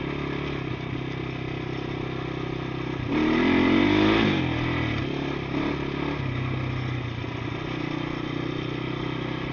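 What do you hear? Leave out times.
Small ATV engine running under way, its pitch rising and falling as the throttle is worked, over the clatter of tyres on gravel.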